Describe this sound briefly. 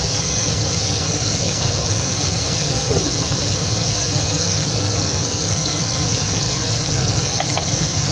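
Chicken pieces and sliced onions frying in hot oil, a steady high sizzling hiss.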